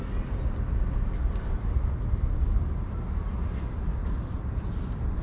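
Wind buffeting the camera's microphone: an uneven low rumble with no distinct events.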